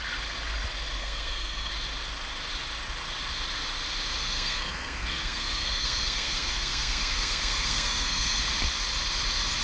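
Go-kart running at speed on a track: a steady engine drone mixed with wind rumble on an onboard microphone. The sound dips briefly right at the start and builds back up over the next second.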